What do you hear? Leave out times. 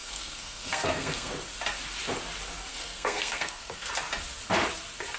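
Tomato-and-pepper paste sizzling in hot oil in a cooking pot, with a steady hiss.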